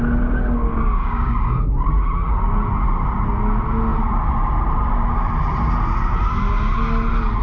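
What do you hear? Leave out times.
BMW 135i's turbocharged straight-six revving up and down as the car drifts, with its worn Hankook RS3 tyres squealing continuously.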